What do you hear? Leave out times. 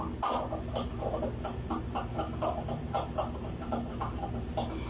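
Small irregular clicks and taps of fingers working a wire into the terminal of a small circuit breaker.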